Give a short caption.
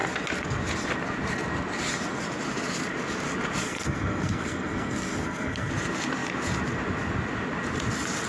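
Sheet of origami paper rustling and being creased and pressed flat by hand, with a few short crackles.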